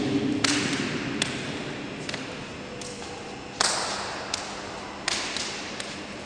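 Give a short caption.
Hands and forearms slapping together in a cadena de mano parry-and-strike drill.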